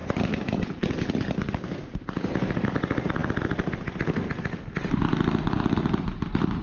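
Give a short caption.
Blank gunfire from reenactors' rifles and machine guns: many shots overlapping into a dense crackle, with brief lulls.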